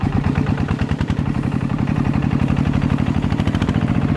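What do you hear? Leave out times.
Motor running steadily with a low hum.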